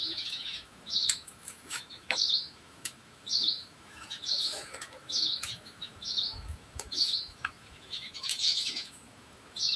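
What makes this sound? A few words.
bird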